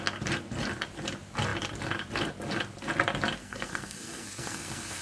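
Cashews frying in hot desi ghee, crackling quietly in quick, irregular clicks that thin out after about four seconds.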